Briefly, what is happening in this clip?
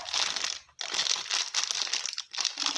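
Crinkly plastic snack packet rustling and crackling as a baby monkey's hands dig into it, with a couple of brief pauses.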